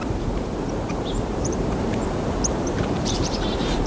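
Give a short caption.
Northern cardinals giving scattered short, sharp, high chip calls.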